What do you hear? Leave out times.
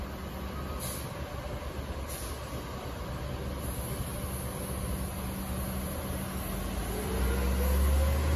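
Orion VII Next Generation CNG city bus pulling away through a turn.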